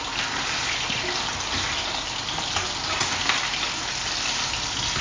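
Sea bream fillets frying in hot oil in a frying pan, a steady sizzle with faint crackles.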